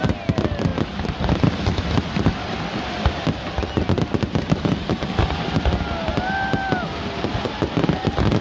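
Fireworks display: a dense, continuous run of overlapping bangs and crackles from many shells bursting at once, with sharper reports standing out here and there.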